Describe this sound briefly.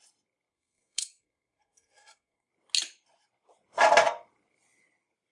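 Small steel screws and nuts clinking into a round steel magnetic parts tray.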